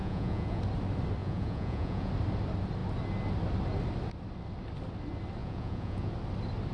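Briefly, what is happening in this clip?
Steady low engine rumble and road noise of a vehicle, heard from inside a car's cabin.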